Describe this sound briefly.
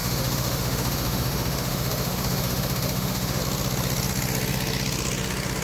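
Tractor engine running steadily while driving through floodwater, with the rush and splash of churned water.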